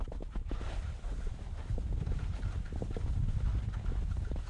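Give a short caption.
Skis scraping and clattering over lumpy spring snow in a run of short, irregular knocks, with wind rumbling on the microphone.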